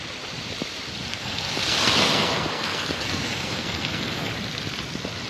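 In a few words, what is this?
ocean waves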